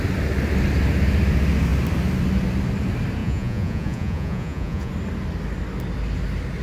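Highway traffic running past: a low vehicle rumble that swells about one and a half seconds in, then slowly eases off.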